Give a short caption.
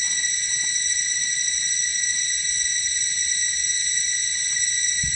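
Steady, high-pitched drone of insects in the forest, unbroken throughout.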